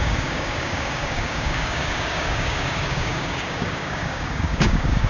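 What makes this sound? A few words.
rustling leaves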